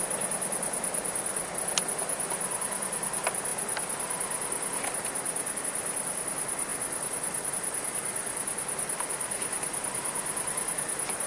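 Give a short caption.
Steady outdoor night ambience: a constant high-pitched chirring of crickets over a low even hiss, with a few faint clicks.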